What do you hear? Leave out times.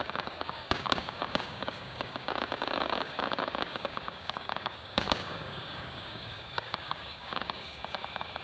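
Fireworks display: a dense, continuous crackle of many small pops from bursting stars.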